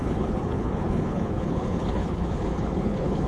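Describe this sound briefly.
Steady outdoor background noise, a low rumble with no distinct events.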